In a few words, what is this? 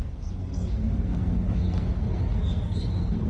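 bird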